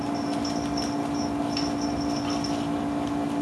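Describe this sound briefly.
Steady low hum throughout, with short high-pitched blips coming and going and scattered faint ticks and rustles as a kitten bats a crumpled paper ball about on carpet.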